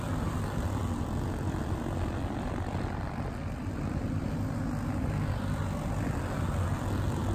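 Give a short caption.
A pack of quarter midget race cars lapping a small oval, their small single-cylinder engines buzzing together.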